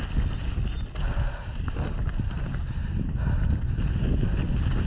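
Wind rushing over an action camera's microphone during a fast mountain-bike descent over rough, muddy ground, with tyre noise and occasional clatter from the bike over bumps.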